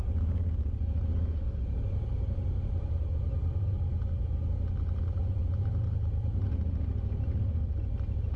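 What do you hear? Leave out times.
Side-by-side UTV engine running steadily as the machine drives a rocky dirt trail, a deep even drone.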